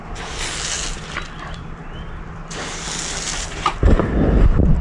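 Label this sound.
hose nozzle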